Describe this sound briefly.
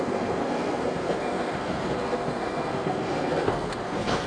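R32 subway car running at speed, heard from inside the car.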